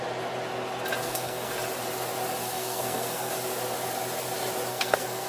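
Sliced onions sizzling in hot olive oil in a stainless pan, the sizzle starting about a second in as they go in. A few light taps of a wooden spoon near the end, over a steady hum.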